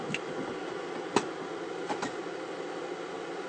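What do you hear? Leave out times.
A steady mechanical hum with scattered sharp clicks and short knocks as a cordless drill backs the screws out of an RV range and its metal parts are handled and shifted.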